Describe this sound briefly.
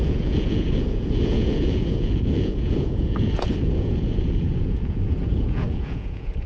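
Mountain bike riding fast along a gravel trail: wind buffets the camera's microphone in a heavy rumble, with tyre hiss and scattered clicks and rattles from the bike.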